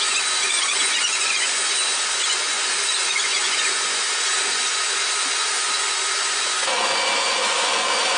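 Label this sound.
jet engine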